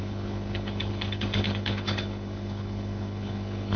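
Typing on a computer keyboard: a quick run of keystrokes for about the first two seconds, then it stops, with a steady low hum underneath throughout.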